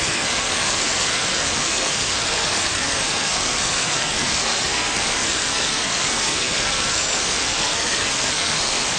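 Steady hiss of analog TV static, a bright, even noise that does not change and carries no tone or voice.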